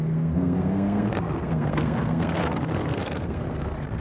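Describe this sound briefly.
A 1959 Devin D sports car's engine running at parade pace, heard from on board.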